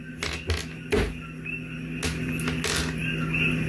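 Close handling noise from fingers working a fine titanium wire leader and its swivel: about six faint, separate clicks and rubs over a steady low hum.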